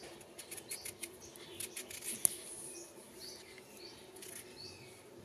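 A small kitchen knife scraping and clicking as it peels the skin off pumpkin slices, with a run of strokes and one sharp click about two seconds in. A small bird chirps repeatedly in the background, short rising chirps every second or so.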